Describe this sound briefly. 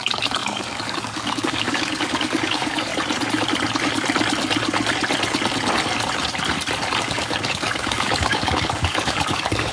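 Clear diffuser base liquid poured from a plastic bottle into an empty plastic bucket.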